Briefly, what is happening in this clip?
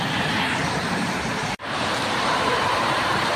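Traffic on a wet road: a steady hiss of tyres and passing cars.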